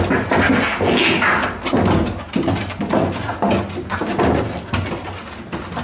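Two cats fighting: cries and scuffling, with repeated knocks and thumps as they tumble against the wooden deck boards.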